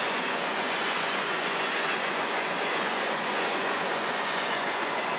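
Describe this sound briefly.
A freight train's cars rolling past at speed, mixed boxcars and centerbeam flatcars: a steady rush of wheels on rail with repeated clicks over the rail joints.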